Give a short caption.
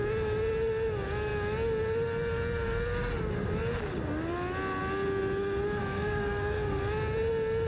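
Small dirt-track race car's engine heard from onboard, running at high revs down the straights.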